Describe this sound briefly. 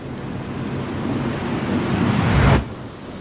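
Ocean surf.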